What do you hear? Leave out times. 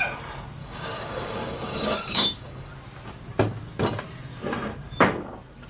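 Steel plates and bars being handled and set down on a wooden table.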